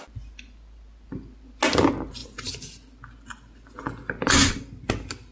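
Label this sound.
pry tool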